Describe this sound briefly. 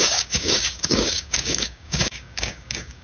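A plastic toy lion figurine pushed and scraped by hand through dry soil and dead leaves, digging out a hollow.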